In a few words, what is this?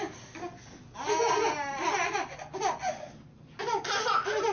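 child laughter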